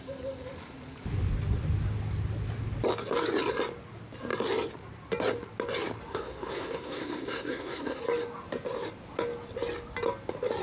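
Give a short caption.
Metal spoon stirring and scraping in an aluminium pot, with repeated clinks, as palm sugar melts and bubbles into caramel with a light sizzle.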